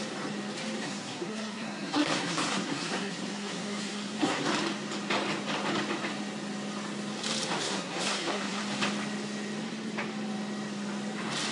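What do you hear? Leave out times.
Wooden house structure being demolished: irregular sharp cracks, knocks and splintering.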